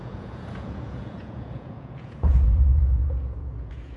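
Large aluminium-framed window being pushed open: a click from the frame about two and a half seconds in, then a low wind rumble on the microphone that starts suddenly and dies away.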